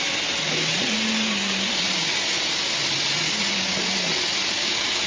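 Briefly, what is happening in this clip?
CNC lathe running a face-grooving cut under flood coolant: a steady spray hiss over the machine's hum.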